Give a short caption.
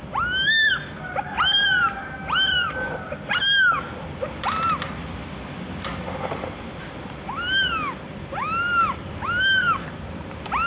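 Kitten mewing over and over.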